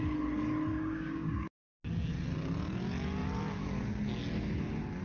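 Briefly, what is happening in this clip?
Drift cars on track, their engines revving up and down in pitch over a steady haze of tyre noise.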